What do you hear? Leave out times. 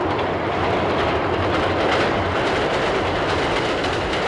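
A train running along the track, a steady rushing rumble that starts after a moment of silence, swells a little.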